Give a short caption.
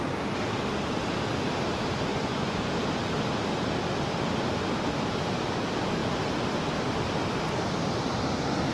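Ocean surf washing onto a sandy beach: a steady, even rush of breaking waves.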